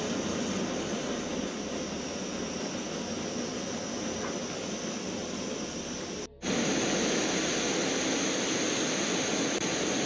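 MSR WhisperLite Universal camping stove burning canister gas at full flame: a steady roar from the burner. It cuts out for a moment about six seconds in, then carries on a little louder.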